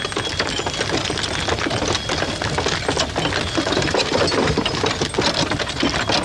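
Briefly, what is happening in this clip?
Bullock carts rolling, with a dense, irregular clatter and knocking of wooden wheels, axles and loads.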